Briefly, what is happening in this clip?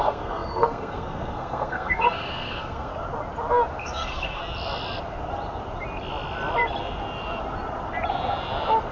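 A flock of large marsh birds calling.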